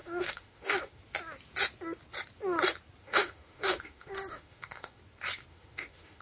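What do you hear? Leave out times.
Newborn beagle puppy suckling on a milk bottle.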